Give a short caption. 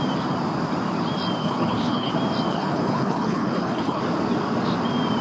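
Outdoor ambience: a bird gives short chirps, a few times in groups, over a steady background hiss, with a faint steady high tone behind.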